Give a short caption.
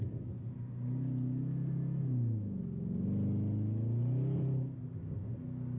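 Jaguar XFR's supercharged 5.0-litre V8 running under way.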